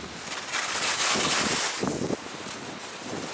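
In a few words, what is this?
skis on snow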